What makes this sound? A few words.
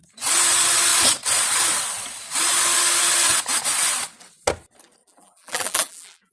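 cordless drill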